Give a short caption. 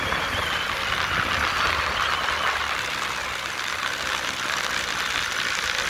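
Gilera Runner scooter, its 125cc engine fitted with a 180cc cylinder, running at speed under heavy wind noise on the microphone.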